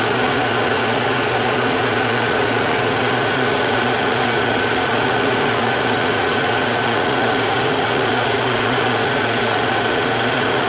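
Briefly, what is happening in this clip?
Film projector running with a steady, loud whir and hum.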